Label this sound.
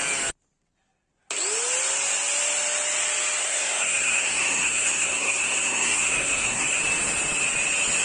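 angle grinder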